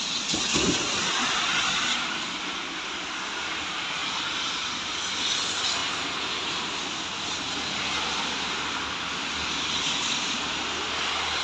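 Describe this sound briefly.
Road traffic.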